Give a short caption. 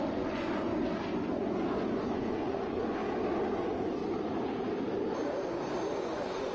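The two over-wing Rolls-Royce/SNECMA M45H turbofans of a VFW-Fokker 614 twin-jet running steadily as the aircraft rolls along the runway. The sound is a loud, even jet noise whose tone sweeps slowly as the aircraft moves nearer.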